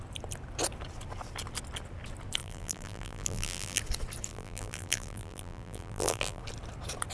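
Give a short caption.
Close-miked eating of whole boiled eggs in masala gravy: biting and chewing with many small wet mouth clicks, and a handful of louder bites spread through, over a steady low hum.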